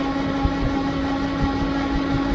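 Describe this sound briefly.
Gyroplane's pusher engine and propeller running at a steady speed with the aircraft held on the runway before take-off, a constant droning tone, with irregular low buffeting of air on the microphone.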